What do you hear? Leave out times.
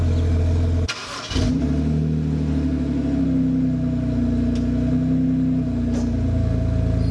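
BMW 330i (E90) inline-six running through a custom dual exhaust: a steady idle while the car rolls out.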